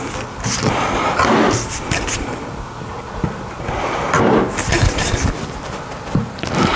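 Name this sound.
chisel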